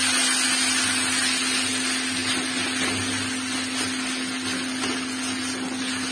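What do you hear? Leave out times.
Rice frying in a steel kadhai, sizzling steadily as it is stirred, with a few scrapes of a perforated steel spatula against the pan.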